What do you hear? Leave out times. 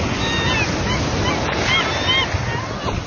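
Gulls calling over steady surf.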